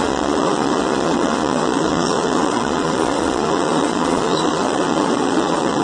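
Steady, even rushing noise, with no distinct events.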